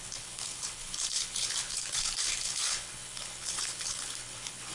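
Trading card pack wrappers torn open and crinkled by hand: a quick run of crackles, busiest from about one to three seconds in.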